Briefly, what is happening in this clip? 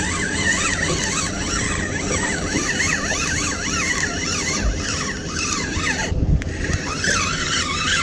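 Fishing reel being cranked to bring in a hooked bass.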